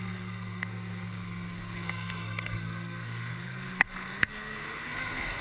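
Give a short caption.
Snowmobile engine, heard from the rider's seat, running at a steady cruising speed.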